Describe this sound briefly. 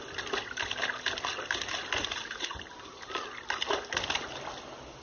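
A dog pawing and digging at the water in a plastic tub, making irregular splashes and sloshing as its paw and muzzle go in and out of the water.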